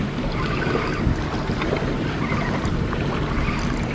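Small fishing boat's outboard motor running steadily, with wind buffeting the microphone and water slapping against the hull.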